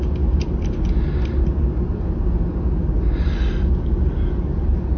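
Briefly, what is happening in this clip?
Steady low rumble of background room noise, with faint scattered clicks and soft rustles from hands turning and posing a plastic action figure over its plastic packaging tray.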